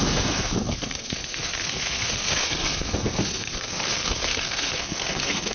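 Wind buffeting the microphone, with skis hissing and scraping over packed snow during a downhill run.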